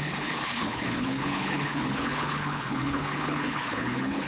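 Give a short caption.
Custom semi-truck's diesel engine revving hard again and again during a burnout, its pitch rising and falling, with the spinning rear tyres squealing in a high note that dips and returns.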